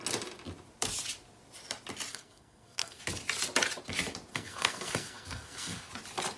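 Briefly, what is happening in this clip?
Small strips of tape being peeled off cardstock with a pointed tool, and paper being handled on a cutting mat.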